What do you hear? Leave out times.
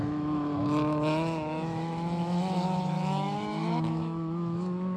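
Rallycross race car engines running at high revs, their pitch rising and falling with throttle and gear changes.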